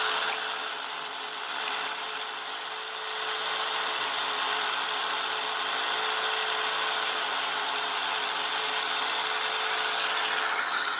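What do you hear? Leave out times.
6S LiPo electric RC car doing a burnout: the motor whines at high speed while the front line lock holds the front wheels and the rear tyres spin against the ground.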